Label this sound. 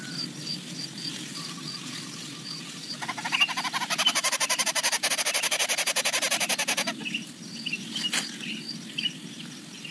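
insect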